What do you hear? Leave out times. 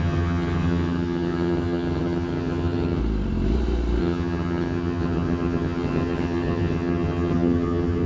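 BMW S1000RR's inline-four engine running at low road speed as the bike rolls along.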